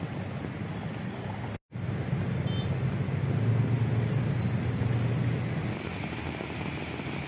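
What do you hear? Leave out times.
Heavy rain and floodwater with cars and motorbikes driving through the flooded street: a steady hiss of rain and water, with engine noise rising in it now and then.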